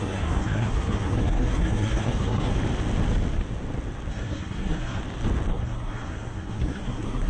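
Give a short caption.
Wind rushing and buffeting over the microphone of a camera on a moving Cagiva Navigator motorcycle, with the low drone of the engine and road noise underneath.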